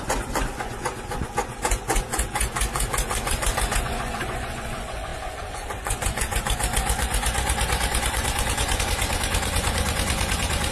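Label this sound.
tractor engine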